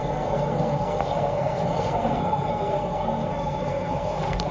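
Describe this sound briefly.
LG front-load washer dryer filling with water.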